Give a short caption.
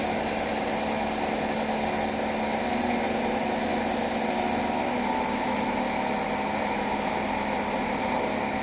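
Steady hum of machinery running, with four sharp clicks spread through it.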